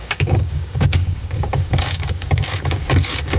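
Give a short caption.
Socket ratchet undoing the bolts that hold a gear-change mechanism.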